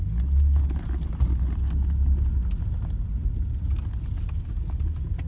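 Deep, steady rumble of a BMW 5 Series' swapped-in twin-turbo Toyota Supra straight-six, heard from inside the cabin as the car rolls slowly, swelling about half a second in. Scattered light ticks sound over it.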